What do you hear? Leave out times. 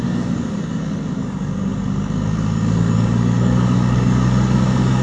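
JCB 3DX Super backhoe loader's diesel engine revving up under load and settling back several times as the front bucket works a pile of soil.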